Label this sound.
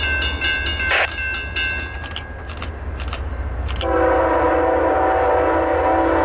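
train horn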